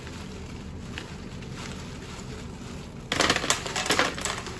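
Small gravel ballast poured from a plastic bag through a paper funnel into a pond bottom drain's weight: a few faint ticks at first, then about three seconds in a sudden rush of stones clattering and the bag crinkling, in uneven spurts.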